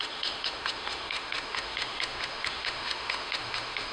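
Knife carving a wooden tent stake: a quick, uneven run of short, crisp cutting strokes, about four or five a second, as the blade bites and shaves the wood.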